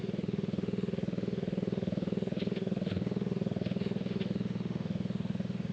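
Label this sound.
boat engine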